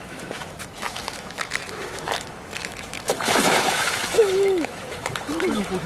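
A person wading slowly into an ice hole in a frozen lake: a few sharp cracks and clicks of ice underfoot, then sloshing water from about three seconds in, with brief voice sounds from the swimmers.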